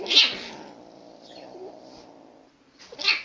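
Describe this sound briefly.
A kitten and a dog play-fighting.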